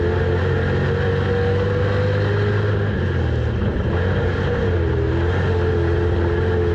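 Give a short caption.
A street stock race car's engine running at racing speed on a dirt track, heard loud from inside the cockpit.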